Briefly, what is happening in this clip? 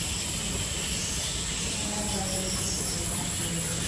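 Outdoor background with a continuous high-pitched insect drone, like crickets, and faint distant voices now and then.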